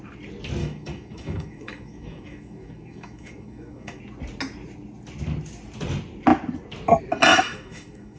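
Metal spoon clinking and scraping against a stainless steel mixing bowl and a small metal cup while spooning out a liquid mixture. There are scattered light taps, with one louder ringing clink late on.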